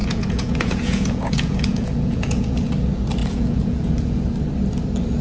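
LEGO WeDo 2.0 plastic pieces clicking and rattling as a part is worked and pressed into place, a string of small irregular clicks over a steady low background hum.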